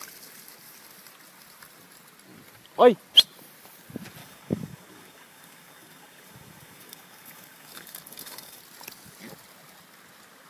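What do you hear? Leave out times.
Red Mangalitza piglets rustling through grass and giving a couple of short low grunts.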